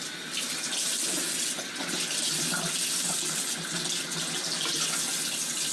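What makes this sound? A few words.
kitchen faucet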